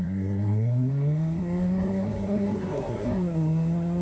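Car engine pulling hard from a launch-control start, heard from inside the cabin. The engine note climbs steadily, drops at a gear change about three seconds in, then climbs again.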